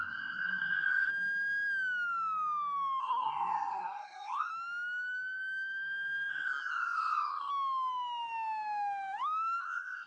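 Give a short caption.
Fire truck siren on a slow wail: each cycle rises quickly.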